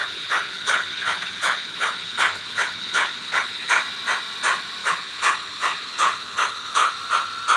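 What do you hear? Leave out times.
The DCC sound decoder in a Roco HO model of a Bavarian S 3/6 4-6-2 steam locomotive plays steam-exhaust chuffs through the model's small loudspeaker as it runs.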